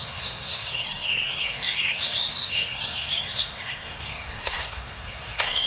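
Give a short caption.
Small birds chirping and twittering in woodland: a busy tangle of short, high, quickly rising and falling calls.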